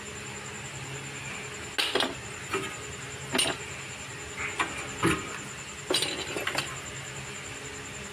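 Sharp metallic clinks and taps of brake pads and their clips knocking against the caliper bracket as they are handled: about seven short clinks between roughly one and a half and six and a half seconds in, over a steady low hum.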